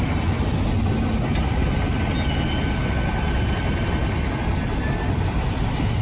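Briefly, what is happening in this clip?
Steady low rumble of motor vehicles, with no sharp events.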